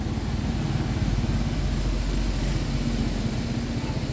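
Toyota Fortuner's four-cylinder VNT turbo-diesel engine idling steadily.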